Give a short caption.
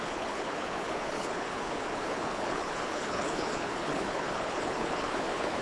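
Steady rush of flowing creek water.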